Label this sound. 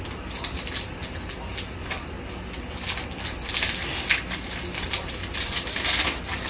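foil wrapper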